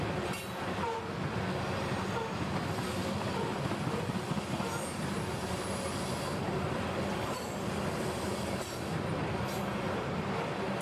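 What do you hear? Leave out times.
A string of covered hopper freight cars rolling past on the rails: steady wheel rumble with clacks and some high wheel squeal.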